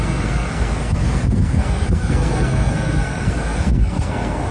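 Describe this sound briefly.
Steady low hum of a car, heard from inside the cabin.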